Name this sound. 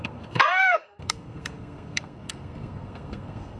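rubber chicken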